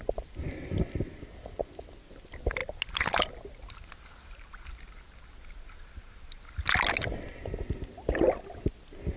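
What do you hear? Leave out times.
Underwater sound heard through a camera's waterproof housing: a low rumble of water moving past.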